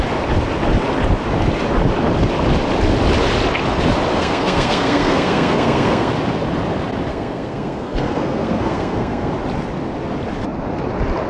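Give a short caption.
Ocean surf breaking and washing on the shore, with wind buffeting the microphone.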